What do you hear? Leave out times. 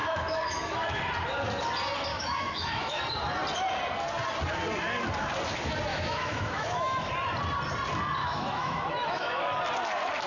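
Basketball dribbled and bouncing on a hardwood gym floor during live play, with voices of players and spectators echoing in the hall.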